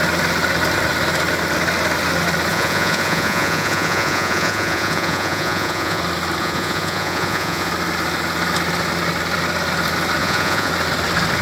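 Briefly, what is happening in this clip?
VST Mitsubishi 27 HP compact diesel tractor running steadily under load as it drives a rotary tiller through the soil.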